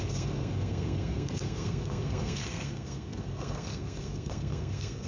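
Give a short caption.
Paper card being folded and pressed together by hand as glued flaps are stuck down: faint rustling with two small sharp clicks, over a steady low hum.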